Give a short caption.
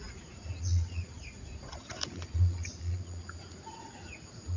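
Outdoor ambience.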